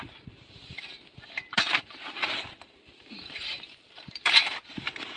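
A long-handled spade being driven into stony, gravelly soil: several gritty chops and scrapes of metal on earth and rock, the loudest strike about four and a half seconds in.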